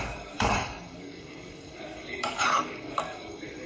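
Metal spatula stirring a dry coconut-and-greens stir-fry in a metal kadai, knocking and scraping against the pan. There are two loud knocks in the first second, then a few lighter scrapes and clinks about halfway through.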